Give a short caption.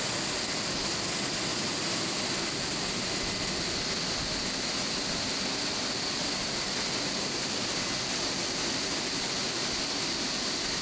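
WashTec SoftCare 2 Pro rollover car wash gantry running over a car: a steady, loud rushing hiss of air or water with a faint steady whine beneath it.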